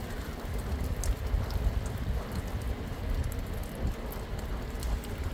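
Steady rain falling, with scattered sharp drop ticks over a continuous low rumble.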